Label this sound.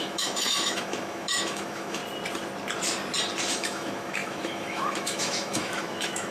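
plate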